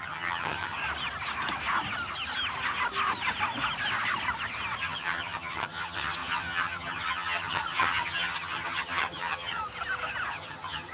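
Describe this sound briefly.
A flock of Cornish Cross meat chickens calling, with many short overlapping calls running on without a break.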